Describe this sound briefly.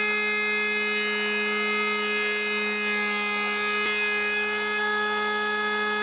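Makita KP180DZ 18V cordless electric planer running at full speed with a steady whine while a board is pushed under its cutter head.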